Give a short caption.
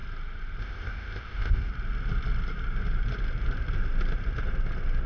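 DHC-1 Chipmunk heard from inside the cockpit: its de Havilland Gipsy Major four-cylinder engine runs steadily at low power for landing, mixed with wind rush.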